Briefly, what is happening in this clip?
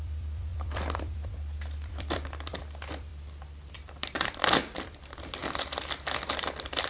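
Plastic bag of LEGO parts crinkling as it is handled and rummaged through, with scattered sharp clicks.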